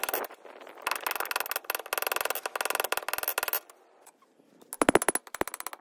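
Hand hammer beating a narrow copper strip on a steel anvil in rapid, even blows with a metallic ring. The blows stop for about a second just past the middle, then start again with a few heavier strikes.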